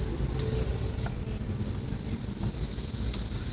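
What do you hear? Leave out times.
Road noise heard from inside a moving vehicle on an expressway.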